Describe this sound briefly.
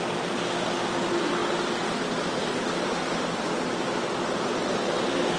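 Small stream and waterfall running over rocks in a steady trickle, growing slightly louder as it comes closer.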